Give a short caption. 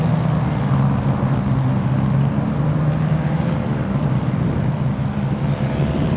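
Small racing kart engines droning as karts lap the circuit.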